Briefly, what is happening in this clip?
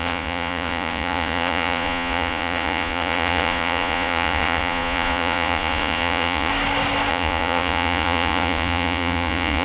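Motorcycle engine running steadily under way over a dense rush of noise. Its note creeps slowly upward.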